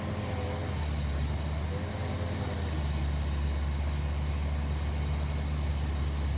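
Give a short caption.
Caterpillar 320L hydraulic excavator digging dirt: its diesel engine runs steadily under load.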